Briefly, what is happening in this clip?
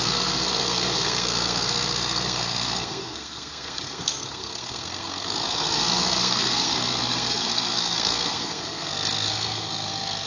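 Fiat 640 tractor's diesel engine running steadily as it pushes sand with a front blade.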